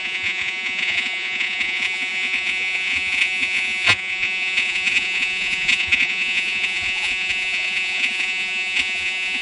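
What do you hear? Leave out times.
DC TIG welding arc held steadily while a bead is laid with filler rod.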